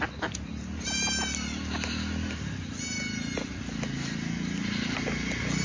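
Three short, high-pitched animal calls, about a half, two and a half and five and a half seconds in, the last one faint, over scattered small clicks and a low steady rumble.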